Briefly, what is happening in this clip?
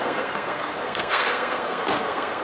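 Cab door of a Yanmar combine harvester being shut: a brief rustle.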